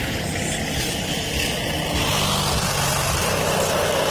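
Vehicle engine running at a steady cruise with road noise. A rushing noise swells about halfway through and holds.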